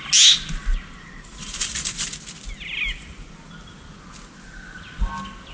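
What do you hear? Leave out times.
Satin bowerbird giving harsh, loud calls during a courtship display.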